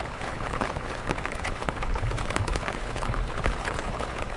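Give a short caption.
Light rain pattering steadily on an umbrella overhead, a dense spatter of small drop ticks, with the walker's footsteps on a wet gravel path mixed in.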